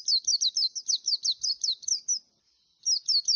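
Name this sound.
white-eye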